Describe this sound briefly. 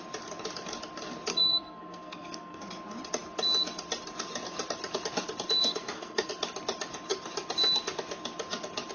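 Wire whisk clicking and rattling rapidly against a small stainless steel saucepan as a strawberry syrup is whisked.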